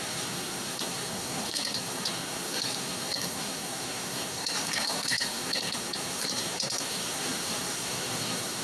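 Scattered faint clicks and taps from a small wooden toy helicopter being handled and pushed along a wicker sofa arm: a few single clicks, then a quick cluster near the middle.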